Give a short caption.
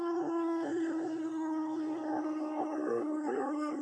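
Belgian Sheepdog (Groenendael) howling: a couple of short rising howls.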